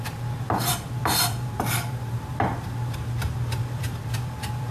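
Chef's knife mincing parsley on a cutting board: the blade knocks on the board irregularly, about one stroke every half second to second. The knocks are strongest in the first three seconds and fainter after, over a steady low hum.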